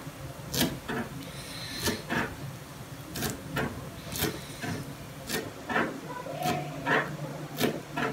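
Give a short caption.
A knife knocking and scraping on a cutting board as fish is cut and cleaned.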